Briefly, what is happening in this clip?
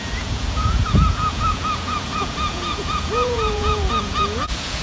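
Waterfowl calling on a lake.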